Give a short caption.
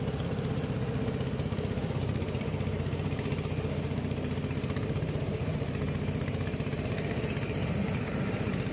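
A small boat's engine running steadily at a constant speed.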